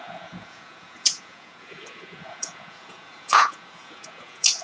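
Three short, sharp clicks or taps: one about a second in, the loudest about three and a half seconds in, and another near the end, over faint room noise.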